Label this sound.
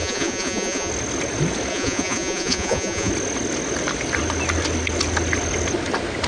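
puppies eating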